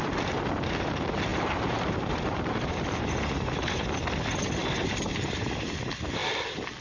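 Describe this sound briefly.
Hardtail mountain bike clattering down a rough dirt trail: knobby tyres rolling over dirt and roots, with a constant rattle of chain and frame over the bumps.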